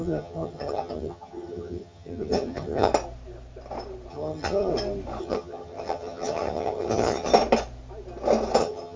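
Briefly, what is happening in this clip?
Metal U-bolts and hardware clinking and rattling in a plastic container as they are rummaged through by hand, in irregular bursts with sharp clicks, over a steady low hum.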